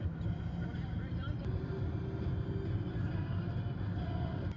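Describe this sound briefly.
Road and engine noise inside a car's cabin at highway speed: a steady low rumble.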